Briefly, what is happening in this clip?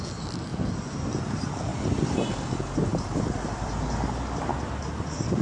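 Road noise of a car rolling slowly over a brick-paved street, heard from inside the car: a steady rush with an uneven low rumble from the tyres on the bricks.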